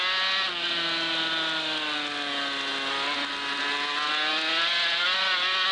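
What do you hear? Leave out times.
On-board sound of a Yamaha 500cc two-stroke Grand Prix racing motorcycle at racing speed. The engine note rises and falls through the corners.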